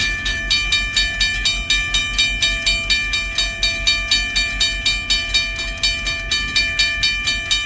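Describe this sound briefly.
Railroad crossing bell ringing in steady, rapid strokes while the gates are down.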